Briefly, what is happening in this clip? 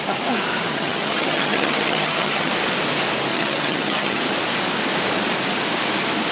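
Steady rush of river whitewater churning over rocks in a rapid.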